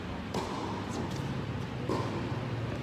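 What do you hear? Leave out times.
Tennis rally on a hard court: several sharp pops of rackets striking the ball and the ball bouncing.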